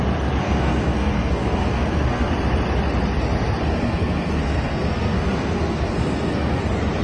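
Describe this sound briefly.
Steady low engine rumble from vehicles on an airport apron.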